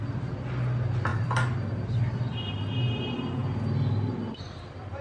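A low motor or engine rumble that stops about four seconds in, with a few light clicks about a second in.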